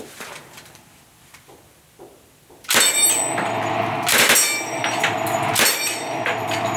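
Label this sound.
submachine gun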